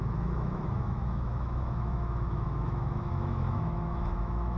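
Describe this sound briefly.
Motorcycle engine running in city traffic, its pitch rising and falling as the bike speeds up and slows.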